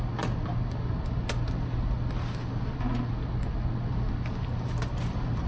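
A few sharp clicks of an August smart lock being pressed onto its mounting plate over an RV door's deadbolt and turned, over a steady low hum.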